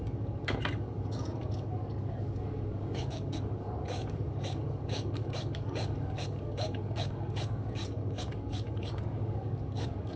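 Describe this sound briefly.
Kitchen knife working on a cucumber over a plastic board: a single stroke.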